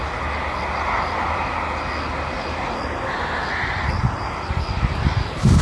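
Low rumble of a train running away along the track, under a steady outdoor noise. Near the end a louder gusty rumble of wind and an approaching train comes in suddenly.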